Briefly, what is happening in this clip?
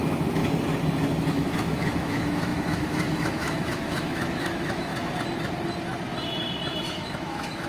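A train hauled by ALCO WDM3A diesel locomotives with 16-cylinder ALCO 251 engines passing close by.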